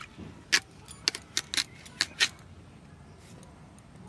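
A run of about seven short, crisp cutting sounds as giant taro (mankochu) is sliced against a boti blade, all within the first two and a half seconds. The crisp cut is what the cook looks for: she takes it as the sign of good taro that won't make the throat itch.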